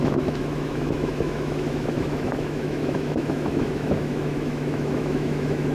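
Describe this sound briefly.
Jeep Wrangler Unlimited Rubicon's engine running steadily at a slow crawl while its tyres grind over loose rock and gravel.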